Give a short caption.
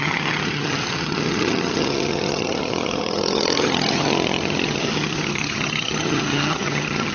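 Several racing go-karts' modified flathead engines running hard on a dirt oval.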